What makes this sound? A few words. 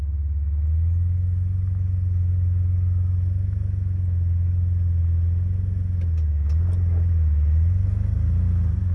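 jeep engine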